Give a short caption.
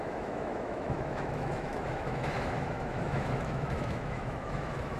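R32 subway train running through a tunnel, heard from inside the car: a steady rumble of wheels on rail.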